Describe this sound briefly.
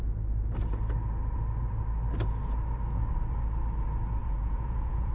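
Car driving.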